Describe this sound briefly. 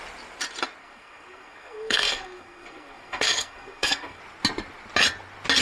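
A metal spoon clinking and scraping against an enamel tray and dishes as rice is served out.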